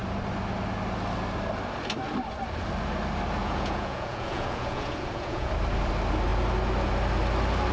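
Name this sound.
jeep engine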